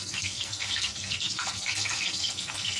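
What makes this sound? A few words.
frying food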